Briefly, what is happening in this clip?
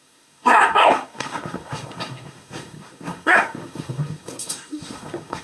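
Small dog barking in short, sharp single barks.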